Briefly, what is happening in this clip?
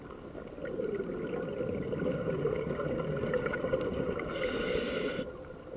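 Scuba diver's breathing through a regulator, heard underwater.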